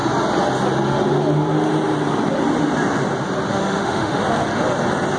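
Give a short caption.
Diesel engine of a Crown Supercoach school bus running with a steady low drone.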